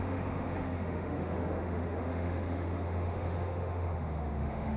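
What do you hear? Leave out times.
City street traffic heard from a bicycle-mounted camera.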